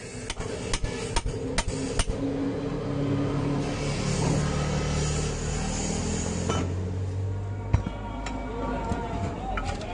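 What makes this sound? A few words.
chisel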